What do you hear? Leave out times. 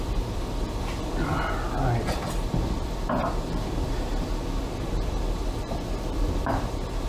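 Kitchen knife slicing carrots on a wooden cutting board.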